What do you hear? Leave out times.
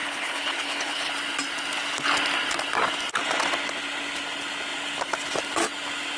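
Scattered knocks, taps and handling sounds of materials being set down and pressed onto a floor, over a steady faint hum.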